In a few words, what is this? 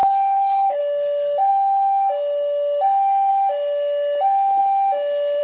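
siren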